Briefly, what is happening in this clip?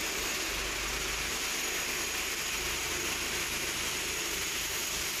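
Steady, loud rushing hiss of industrial air equipment in a steel fabrication shed, with a low rumble underneath in the first part.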